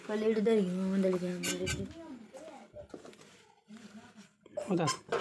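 Metal ladle and utensils clinking against a kadhai of cooked curry on a gas stove: two sharp clinks about one and a half seconds in, then a few light ticks. A long, drawn-out voice comes early on and a short spoken word near the end.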